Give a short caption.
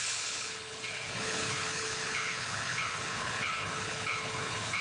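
Steam locomotive No. 734 hissing a steady jet of escaping steam.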